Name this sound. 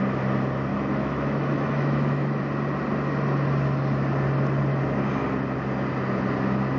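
truck engine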